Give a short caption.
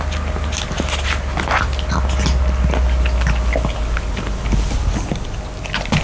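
A kitten and a cat chewing and crunching snacks from ceramic bowls.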